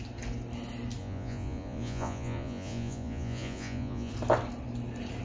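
Large metal serving spoon stirring beans, bacon and onions in their liquid in a disposable aluminium foil pan: soft wet squishing with light scrapes, and one louder short sound about four seconds in.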